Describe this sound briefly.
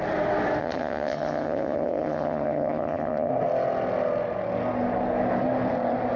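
Race car engines running in a pit lane: a steady engine drone.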